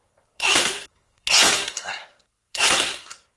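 Ryobi ONE+ HP 18V cordless nailer firing nails one after another, about once a second, to fasten a glued mitred crown molding corner: four sharp, short shots, plus the tail of one just before.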